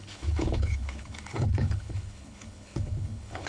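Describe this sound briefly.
Irregular knocks, clunks and clicks of metal tools and chainsaw parts being handled and set down on a workbench, with a few heavier thuds among lighter clicks. A faint steady low hum runs underneath.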